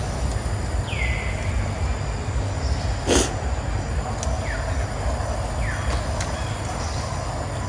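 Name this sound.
outdoor ambience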